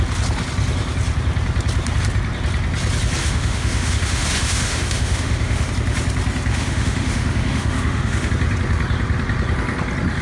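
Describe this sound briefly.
A small engine running steadily throughout, a continuous low hum at an even pitch, with a few faint clicks over it.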